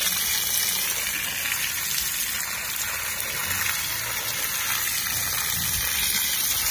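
Water spraying onto the leaves of a young drumstick (moringa) tree: a steady, even hiss.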